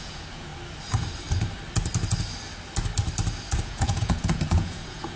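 Computer keyboard keys being pressed in an irregular run of clicks, starting about half a second in and stopping shortly before the end, as a word is backspaced out and a new one typed.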